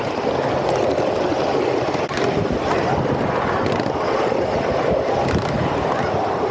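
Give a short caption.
Miniature ride-on train running along its track with a steady rumble, with clicks from the wheels on the rails.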